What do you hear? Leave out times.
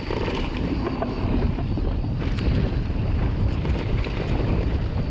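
Wind rushing over the microphone of a helmet-mounted camera, with tyre rumble from a mountain bike riding over a wooden bridge and onto a dirt trail.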